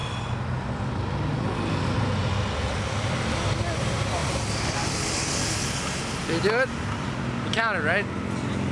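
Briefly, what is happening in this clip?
Street traffic, with a vehicle's engine running nearby as a steady low rumble.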